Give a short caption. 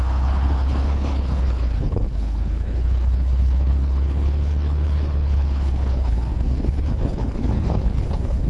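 Motorcycle riding on the road, recorded by a bike-mounted camera: a heavy low wind rumble on the microphone.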